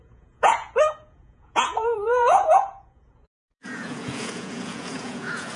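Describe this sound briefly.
French bulldog howling in a wavering, rising-and-falling voice.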